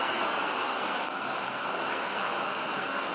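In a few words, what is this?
rain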